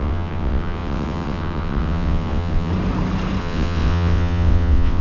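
City street traffic noise with a nearby vehicle's engine hum, growing louder about four seconds in.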